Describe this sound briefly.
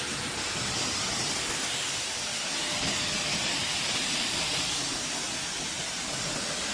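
Pressure washer spraying a hissing jet of water onto a foam-covered car to rinse it off.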